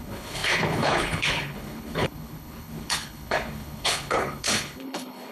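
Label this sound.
handling noise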